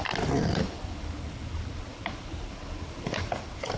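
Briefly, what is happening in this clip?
Kinder Surprise paper instruction leaflet rustling and crinkling as it is handled and unfolded, with scattered small clicks.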